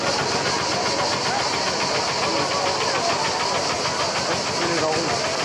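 A steady, high-pitched, rapidly pulsing buzz of cicadas in the trees, under the murmur of a chattering outdoor crowd.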